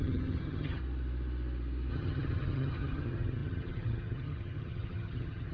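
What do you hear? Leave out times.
Engines of a New Holland skid steer and a Broderson crane running under load, the engine note stepping up and down.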